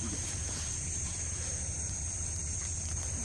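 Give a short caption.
Steady high-pitched chorus of insects, with a low rumble underneath.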